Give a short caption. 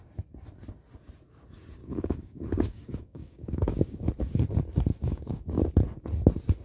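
A hand rubbing, pressing and patting the inflated vinyl skin of a PuffyPaws Gen 3 inflatable wolf.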